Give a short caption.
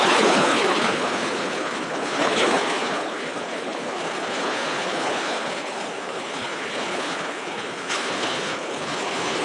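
Ocean surf breaking on a shore.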